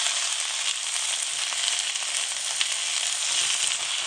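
Rinsed yu choy greens sizzling and frying in a very hot oiled pan as they are turned with a wooden spatula. It is a steady, dense hiss with a few faint ticks, from the water left on the leaves hitting the hot oil.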